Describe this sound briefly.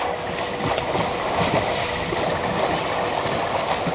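Water splashing and gurgling in an irregular wash.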